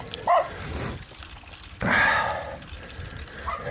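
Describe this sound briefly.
Dog barking in quick runs of short, sharp barks.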